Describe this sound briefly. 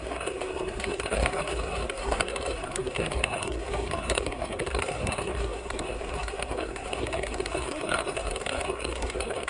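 Wind buffeting the camera's microphone and mountain-bike tyres rolling over a dry dirt trail, heard as a steady, rumbling noise.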